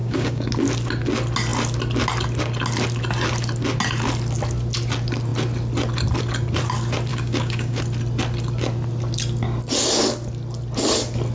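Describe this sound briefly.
Close-miked eating sounds.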